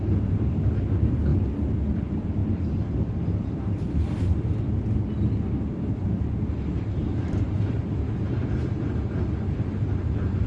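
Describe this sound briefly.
KA Dhoho local passenger train running along the line: a steady low rumble with a few faint clicks.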